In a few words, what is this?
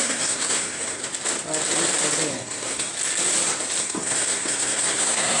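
paper bag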